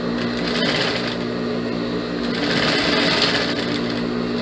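Jontex industrial lockstitch sewing machine stitching a seam in short runs, over a steady motor hum; the stitching grows louder about half a second in and again about two seconds in.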